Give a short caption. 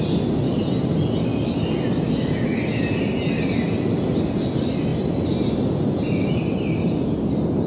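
Outdoor ambience: a steady low rush of noise with birds chirping now and then.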